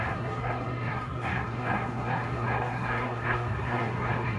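Sound-equipped HO-scale model steam locomotive (a Broadway Limited Frisco 2-8-2 Mikado) chuffing steadily at about three exhaust beats a second from its onboard speaker, over a steady low hum.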